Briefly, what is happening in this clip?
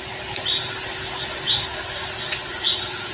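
Light handling of a Seiko 7S26 watch movement in its holder.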